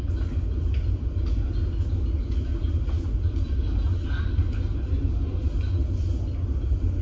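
Steady low rumble of a ferry's engines, heard on deck.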